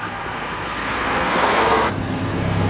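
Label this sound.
motor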